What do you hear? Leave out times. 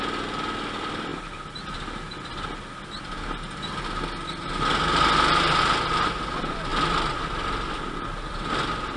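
Rental go-kart engines running at low speed in the pit lane.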